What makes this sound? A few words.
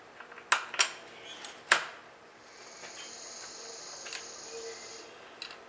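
clutch assembly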